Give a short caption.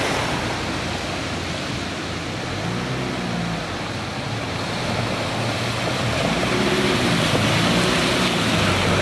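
Cars driving one after another through deep floodwater on a paved street, tyres splashing and hissing through the water.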